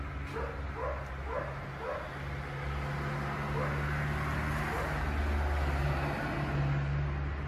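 A dog giving a quick run of short yips about half a second in, then two more a few seconds later, over a steady low vehicle drone.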